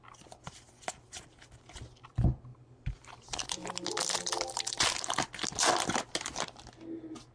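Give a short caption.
A 2017 Panini Elite Draft Picks football card pack wrapper being crinkled and torn open.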